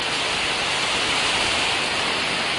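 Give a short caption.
Heavy rain pouring down in a steady, dense hiss, with strong wind gusting on the microphone as low rumbles.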